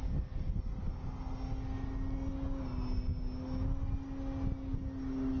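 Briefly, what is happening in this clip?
Electric motor and propeller of an FMS Pitts 1400 mm RC biplane running steadily as it takes off from grass and climbs, a steady whine that shifts slightly in pitch.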